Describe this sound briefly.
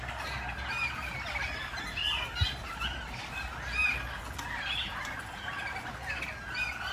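Several Harzer Roller (German Roller) canaries singing at once: a dense chorus of overlapping rolls, trills and chirps that never pauses.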